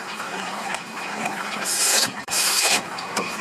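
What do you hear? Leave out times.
Hand ratchet clicking in four short bursts as the transmission pan bolts are run in and tightened.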